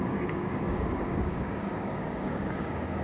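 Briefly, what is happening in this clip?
Allegro 9538-25 explosion-proof confined space blower running steadily, pushing air through its 8-inch flexible duct with an even motor hum.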